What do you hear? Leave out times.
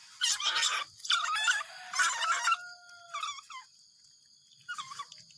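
Baby Asian small-clawed otter squealing in rapid, wavering high-pitched calls, begging as it is hand-fed fish.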